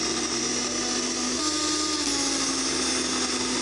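Electric mixer grinder running at speed, blending milk with ice cubes in its steel jar: a loud whooshing churn over a steady motor whine. The whine's pitch steps up about one and a half seconds in and dips near the end.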